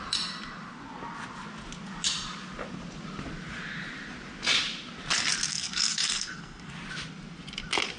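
Scattered clicks and light rattles of a plastic oil bottle and its hand pump being handled, with a quick cluster of clicks a little past halfway.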